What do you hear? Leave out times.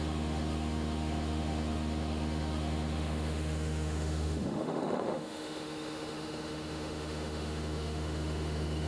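Steady drone of a single-engine Cessna's piston engine and propeller in cruise, heard from inside the cabin.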